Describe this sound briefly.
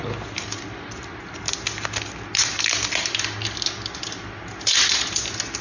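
Foil wrapper of a Pokémon Shining Fates booster pack being crinkled and torn open by hand.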